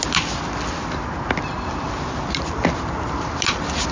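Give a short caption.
Roller-ski bindings clicking as ski boots are clipped in and the binding levers are pressed shut by hand.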